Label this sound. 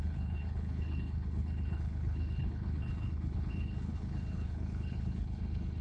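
road roller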